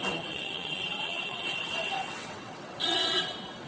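A vehicle horn gives one short toot about three seconds in, the loudest sound here. Before it a steady high-pitched drone fades out around the middle, and a single sharp smack comes just after the start.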